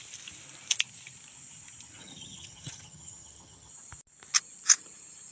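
Steady, high-pitched chirring of insects such as crickets, with a few short, sharp clicks about half a second in and twice near the end.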